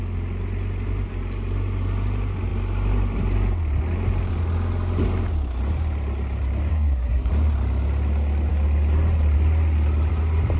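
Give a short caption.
Four-wheel-drive Dodge truck's engine running as the truck drives over rough, grassy ground.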